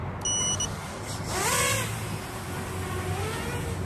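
Furibee DarkMax 5-inch racing quadcopter taking off: its DYS 2205 2550KV brushless motors and three-blade props spin up in a sharp rising whine near the middle. It then hovers with a whine that wavers in pitch. A short high beep comes about half a second in.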